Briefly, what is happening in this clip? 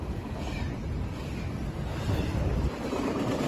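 Double-stack intermodal well cars rolling past: a steady heavy rumble of steel wheels on rail, with repeated clacks as the wheels pass over the rail.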